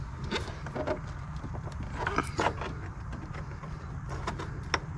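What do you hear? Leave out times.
Hands working in the plastic front-end trim of a 2010 Chevy Traverse near the headlight housing: scattered light clicks, knocks and rattles of plastic parts, over a steady low rumble.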